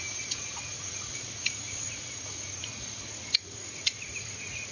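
Insects trilling steadily in a continuous high buzz over a low steady hum, with four short sharp clicks, the loudest two about half a second apart some three and a half seconds in.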